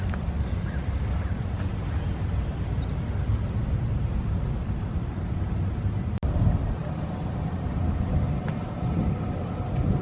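Steady low rumble of outdoor background noise, with a brief dropout about six seconds in.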